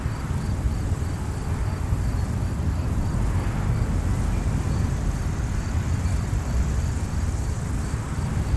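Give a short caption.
Outdoor field ambience: a steady low rumble of wind, swelling a little late on, with faint, evenly pulsing insect chirps high above it.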